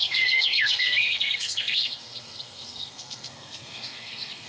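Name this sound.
bird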